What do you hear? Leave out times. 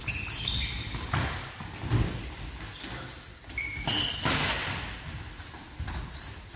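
Indoor football in a sports hall. Sneakers squeak briefly and often on the hall floor, and the ball thuds off feet and the floor, echoing in the large hall.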